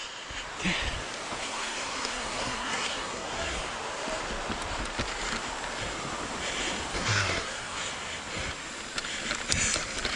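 Wind rushing over a helmet-mounted action camera's microphone as a mountain bike rolls fast down a dirt forest trail. Tyre noise on the dirt and frequent rattling knocks from the bike run under it.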